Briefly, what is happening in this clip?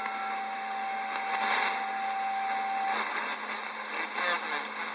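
CB radio receiver on channel 28 hissing with open-band static during skip conditions. Two steady whistles ride on the hiss.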